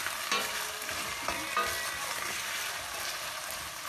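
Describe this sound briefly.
Ground beef and onions sizzling as they fry in a stainless steel pot, stirred with a wooden spoon that gives a few sharp knocks against the pot.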